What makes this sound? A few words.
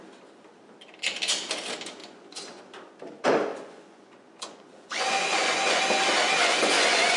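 cordless screwdriver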